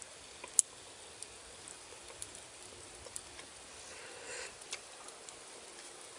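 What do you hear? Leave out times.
Small stick campfire crackling.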